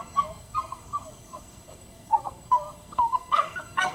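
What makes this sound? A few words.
dog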